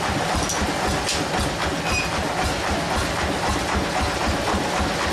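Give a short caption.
Bandsaw mill machinery running steadily with a fast, even low thumping, as from its engine at a constant speed. A few sharp knocks of wood and tools come through on top.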